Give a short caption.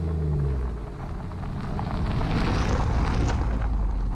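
Jeep Renegade's 1.0-litre three-cylinder petrol engine running as the car drives toward the camera on a gravel road.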